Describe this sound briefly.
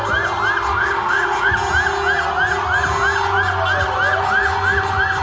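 Several fire engine sirens sounding together.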